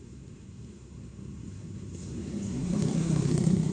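A motor vehicle's engine passing by, its low running note growing louder to a peak about three and a half seconds in and then starting to fade.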